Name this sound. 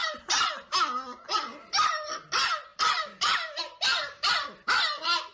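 dog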